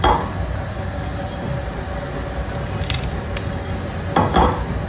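Broccoli being handled and cut in a ceramic bowl: a light knock just after the start, then a small knife cutting through the broccoli stalk, with a couple of short crunches about four and a half seconds in.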